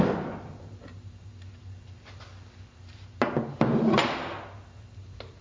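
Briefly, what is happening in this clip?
Hard metal knocks, each with a short ringing decay.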